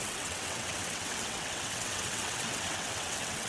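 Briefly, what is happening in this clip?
Mountain river running over rocks and boulders.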